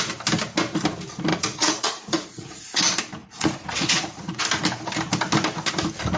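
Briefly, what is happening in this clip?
Toy Miele washing machine on its rinse: the small motor hums with a rapid clatter as the drum turns the socks through the water.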